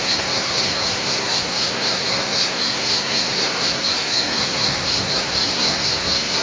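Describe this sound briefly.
Water spilling steadily over a low stone weir into a stream, under a loud, even, fast-pulsing insect chirring.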